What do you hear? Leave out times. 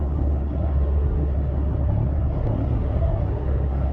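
Motor scooter engine running at a steady cruise, with wind and tyre noise over a paving-block road.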